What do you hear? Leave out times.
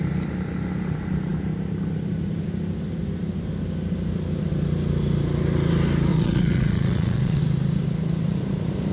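Small underbone (bebek) motorcycles running past on a road.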